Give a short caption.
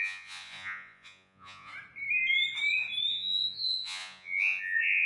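White-rumped shama (murai batu) singing: a long run of quick, varied whistled and chattering phrases mixed with sharp clicks, broken by a few short pauses.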